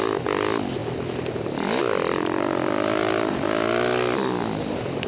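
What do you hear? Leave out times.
Kawasaki KLX dirt bike with a 177 cc stroker single-cylinder four-stroke engine, revving up and down over and over as it is ridden hard around a dirt track.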